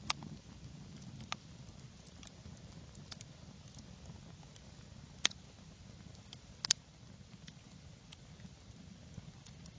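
Wood campfire crackling: scattered sharp pops from the burning logs, the loudest about five and a half seconds in and a quick double pop about a second later, over a low steady rumble.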